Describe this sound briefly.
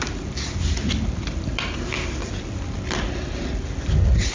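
Piles of tarot cards being moved by hand on a cloth.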